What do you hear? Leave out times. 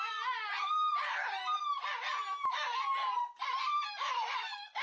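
Two puppies whining and crying almost without pause, high wavering cries that rise and fall and often overlap: heavy begging for attention.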